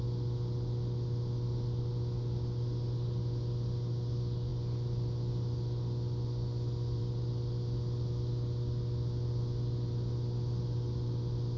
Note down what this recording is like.
Hum from sub-station and cicada along bike path. Some EMF crackle and distortion due to overhead power lines.